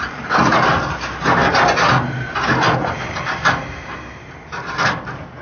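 Irregular rubbing and scraping noises in several short bursts, with a few sharp clicks.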